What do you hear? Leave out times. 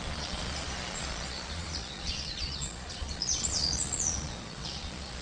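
Low background ambience with a hiss that swells and fades several times, and faint, scattered high bird chirps.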